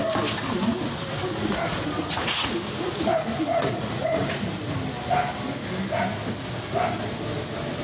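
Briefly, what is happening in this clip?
Insect chirping in a steady, even, rapidly pulsing trill, with a few faint clicks.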